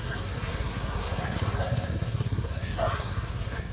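A small engine running steadily at low revs: a fast, even, low pulsing. A few brief higher-pitched calls sound over it around the middle and about three seconds in.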